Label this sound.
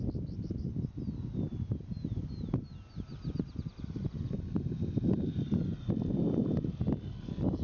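RC airplane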